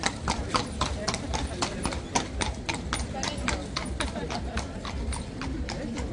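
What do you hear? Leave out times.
A carriage horse's hooves clip-clop on cobblestones as a horse-drawn carriage passes, in a quick, even beat.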